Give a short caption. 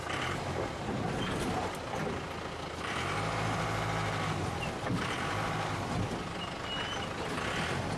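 Off-road jeep driving over a rough, rocky track, heard from inside the cabin: the engine runs under a steady noise of tyres and road, with repeated clunks and rattles from the body.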